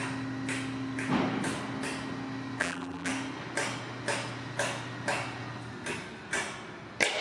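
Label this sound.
engine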